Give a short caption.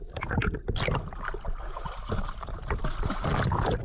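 Water sloshing and gurgling, dull and low, with irregular knocks and splashes throughout.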